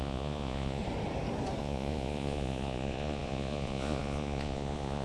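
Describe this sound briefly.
Steady rushing of water pouring through a dam's open floodgates and churning in the tailwater, a constant deep noise.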